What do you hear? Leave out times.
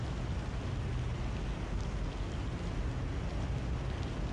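Steady hiss of rain over a river, with a low rumble underneath that swells a few times.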